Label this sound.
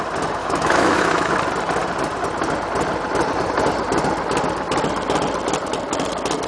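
motorcycle engine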